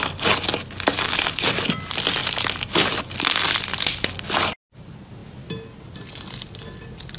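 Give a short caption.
Hands kneading and squeezing slime.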